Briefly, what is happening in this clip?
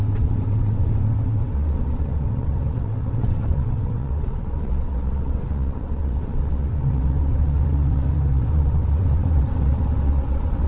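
Car driving, heard from inside the cabin.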